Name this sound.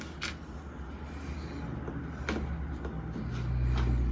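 screwdriver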